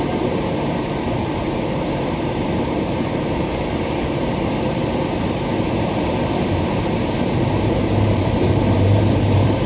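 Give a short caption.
Cabin noise inside a Queensland Rail EMU electric multiple unit running at speed: a steady rumble of wheels on the track.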